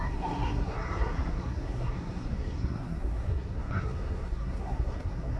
Las Palmas, Gran Canaria, at childrens playground
Las Palmas, Spain, 23 January 2017